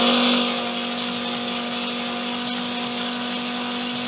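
Cordless drill running at steady speed, spinning a homemade wire-mesh parts basket mounted on a steel rod in its chuck: a steady motor hum with a high whine above it. It drops a little in loudness just before a second in and then holds steady.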